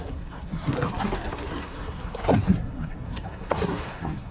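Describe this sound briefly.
Wind buffeting the microphone over water lapping at a small aluminium boat.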